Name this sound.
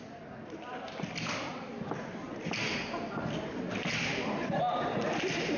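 finger snaps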